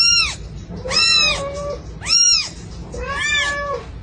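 A very young kitten mewing four times, about once a second: high, thin mews that rise and then fall in pitch. The last mew is quieter and longer.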